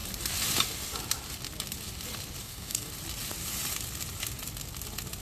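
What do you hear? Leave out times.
Garden bonfire of freshly cut weeds and brush burning with a steady hiss and scattered sharp crackles.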